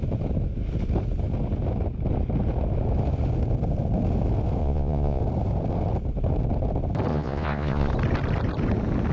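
Heavy wind buffeting the microphone on a motorboat running at speed across choppy water. The hull's rush through the waves and spray runs under it, and turns hissier about three quarters of the way in.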